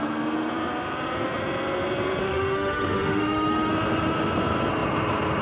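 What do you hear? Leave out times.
Sur-Ron electric dirt bike pulling away from a stop.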